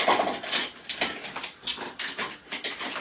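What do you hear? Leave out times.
Pens and markers clicking and clattering together as they are gathered up off a desk.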